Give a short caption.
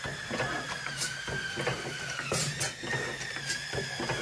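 Blackstone hit-and-miss oil engine running.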